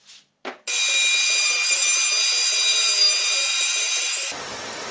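Router in a router table whining at high speed as a hardwood piece is fed along the fence, with a rapid flutter under the steady high whine. About a second before the end it gives way to a steady hiss.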